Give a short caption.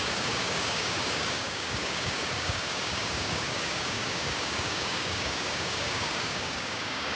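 Steady rush of a large waterfall on the Genesee River, falling water heard from the gorge rim.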